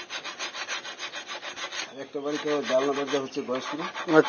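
Hand tool scraping across teak wood in quick, even strokes, several a second. From about halfway a wavering pitched hum joins in, rising sharply and loudest near the end.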